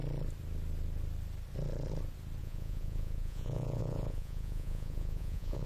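Domestic cat purring steadily close to the microphone, the purr swelling louder about every two seconds.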